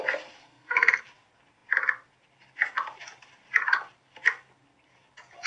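Capybara giving short repeated calls, about one a second, with a pause of about a second before the last one near the end.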